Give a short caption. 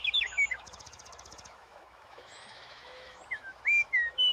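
Small songbirds singing.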